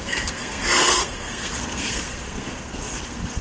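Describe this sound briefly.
Freight train of open coal wagons rolling past: a steady rumble of wheels on rail, with short scraping, grinding bursts from the wheels several times.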